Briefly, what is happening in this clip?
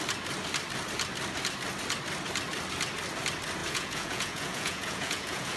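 Industrial power looms weaving, a loud, fast and even clatter of the loom's repeated strokes.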